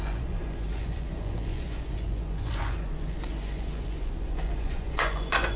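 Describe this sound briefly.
Poppy seeds sprinkled by hand onto a stainless steel plate: a faint soft hiss of falling seed.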